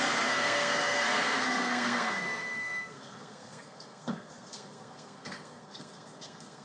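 Countertop blender running loudly, its motor winding down and stopping about two and a half seconds in. After it stops come a few sharp clicks and knocks from the counter.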